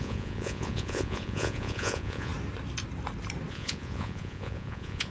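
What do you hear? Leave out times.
Close-up eating sounds.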